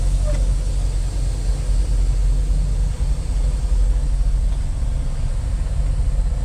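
Semi-truck's diesel engine running at low speed, heard from inside the cab: a steady low rumble with an even hiss over it.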